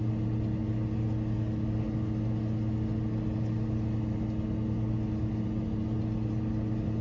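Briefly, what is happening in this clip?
John Deere combine running steadily as it harvests corn, its engine and threshing machinery a loud, constant drone heard from inside the cab.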